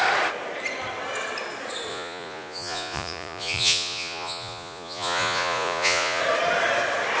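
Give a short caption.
Live sound of a basketball game in a gym: a ball bouncing on the hardwood court with sharp knocks scattered throughout, under players' and spectators' voices calling out.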